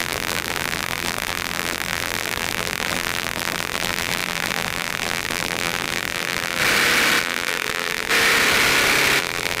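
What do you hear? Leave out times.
Suzuki TL1000S's V-twin engine running hard at track speed, its pitch rising and falling, under heavy wind rush on the side-mounted camera.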